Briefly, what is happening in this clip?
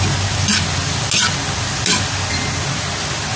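Pancit bato noodles and chicken being stir-fried in a pan: a steady sizzle with scattered scrapes and clicks of the spatula against the pan, coming in bunches as she tosses the noodles.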